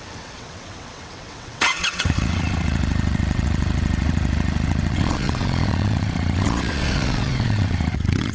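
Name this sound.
motorcycle engine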